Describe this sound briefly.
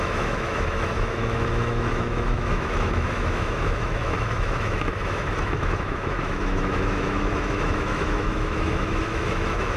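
Triumph Speed Triple motorcycle engine running on the move under heavy wind and road noise.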